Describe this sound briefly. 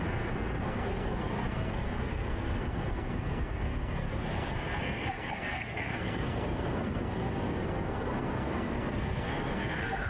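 Racing kart engine running hard, heard from the kart's onboard camera, loud and continuous with its note swelling several times through the lap.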